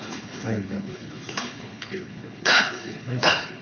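A spoon scraping and clinking against a bowl as barley rice is mixed with gangdoenjang, with a sharp click about one and a half seconds in and two louder scrapes near the end.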